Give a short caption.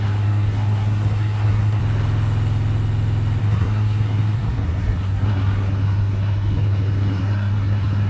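Motorcycle engine running steadily while riding at cruising speed.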